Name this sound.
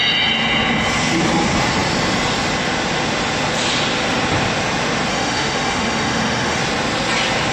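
baler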